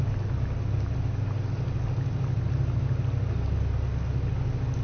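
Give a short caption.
Steady low hum of a kitchen stove over an onion-tomato gravy simmering on low flame.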